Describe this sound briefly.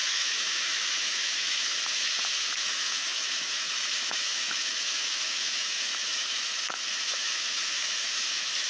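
Stormwater outfall pipe gushing into a creek swollen by heavy rain: a steady rushing of water with scattered faint ticks.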